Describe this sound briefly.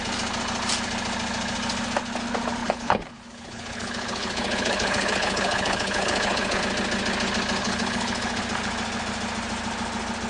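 Citroën Jumper 2.2 HDi four-cylinder turbodiesel idling steadily.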